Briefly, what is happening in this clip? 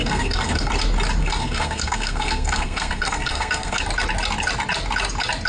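Vintage Junghans Hippo Repetition wind-up alarm clock ticking: a fast, even run of faint ticks.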